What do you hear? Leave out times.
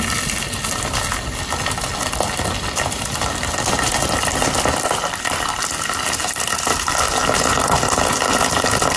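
Boiling water poured in a steady stream from a kettle into a large round aluminium cake pan, splashing onto the pan's metal floor around a smaller cheesecake tin to make a water bath.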